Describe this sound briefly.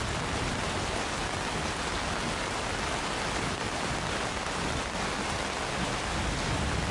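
Heavy rain falling steadily on broad banana and palm leaves, a dense even hiss, with a few low rumbles now and then.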